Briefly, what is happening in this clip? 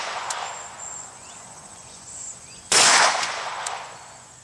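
Pistol fired in slow, aimed single shots.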